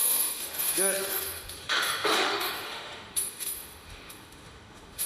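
A strained grunt at the bottom of a heavy squat about a second in, then a clank as the loaded bar is racked in the squat machine and a loud breath out. Light metal clinks of the plates and hanging chains follow.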